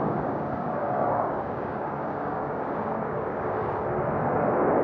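Boeing 747's four jet engines at climb power just after lift-off, passing overhead: a steady, dense rumble that grows louder toward the end.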